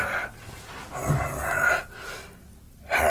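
A man's breathy, muffled vocal sounds through hands cupped over his mouth, in several short bursts.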